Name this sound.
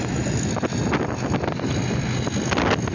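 combine harvester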